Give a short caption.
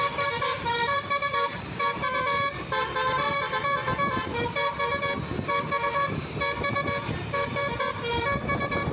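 Indonesian tour bus's Basuri V3 'telolet' multi-trumpet horn playing a continuous tune of short stepped notes, with the bus engine and road noise underneath.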